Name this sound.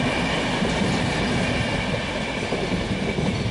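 train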